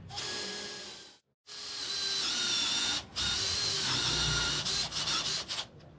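Makita 18V cordless drill boring holes into the wooden bench frame: the motor whines and sags under load in several runs with short breaks, the last ending in a few quick stop-start bursts about five and a half seconds in.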